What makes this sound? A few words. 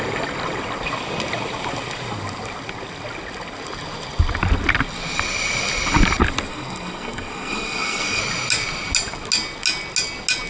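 scuba regulator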